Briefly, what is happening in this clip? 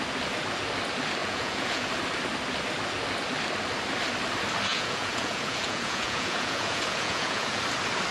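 Steady rush of running water.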